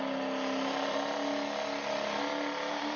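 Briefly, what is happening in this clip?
Turbo diesel pickup pulling a weighted sled at full throttle.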